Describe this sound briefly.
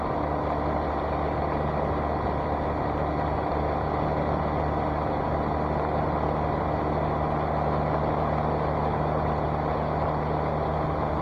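Outboard motor on a small flats skiff running at high speed over a steady rush of wind and water.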